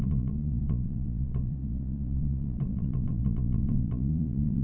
Sound study of remaining building of "Blagodat" manor owned by parents of Russian-German-Swiss Expressionist painter Marianne von Werefkin (Mariánna Vladímirovna Verëvkina). This manor is the place where she began to paint in her young age.
Recorded with different techniques: omni, contact, geophone.